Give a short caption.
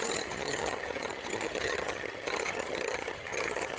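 Electric hand mixer running, its beaters working cocoa powder and coffee into a wet cake batter, with an uneven clatter.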